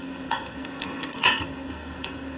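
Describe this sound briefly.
A surgical scalpel working at an iPhone XS Max's back glass: faint, scattered small clicks and ticks of the blade.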